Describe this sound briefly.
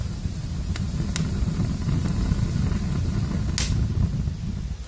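Small kindling fire crackling with scattered sharp pops.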